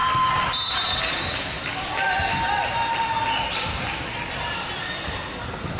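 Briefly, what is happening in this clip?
Basketballs bouncing on a hardwood court in a large indoor stadium, over the chatter of players and spectators.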